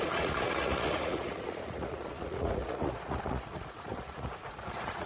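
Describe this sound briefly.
Distant gunshots echoing over the city.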